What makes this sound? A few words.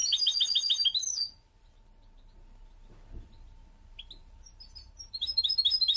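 songbird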